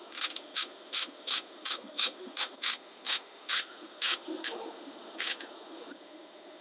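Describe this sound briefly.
Hand-twisted salt grinder cranked over raw ground beef.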